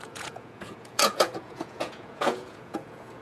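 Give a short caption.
Metal card tin handled and worked open by hand: irregular light clicks and knocks of metal.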